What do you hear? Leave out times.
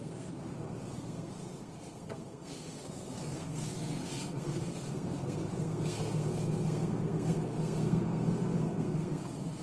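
Vehicle engine running while driving on a gravel road, with tyre and wind noise.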